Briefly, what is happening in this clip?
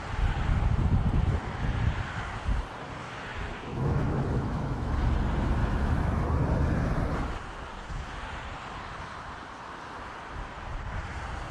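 Jet airliner engines running on approach.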